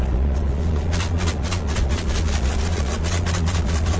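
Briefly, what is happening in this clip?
Seasoning shaken from a plastic spice jar into a skillet.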